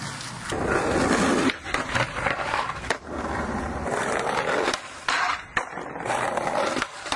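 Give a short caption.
Skateboarding on concrete: wheels rolling, broken by sharp clacks from tail pops and board landings.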